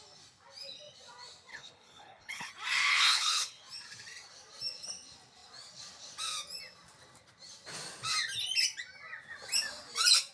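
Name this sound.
cockatoo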